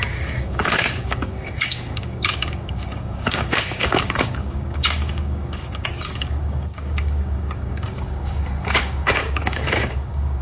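Pittsburgh Racing floor jack being handled on a concrete floor: irregular metal clicks and clanks from its handle socket and fittings. A low rumble comes in the second half as the jack is rolled into place under the cart.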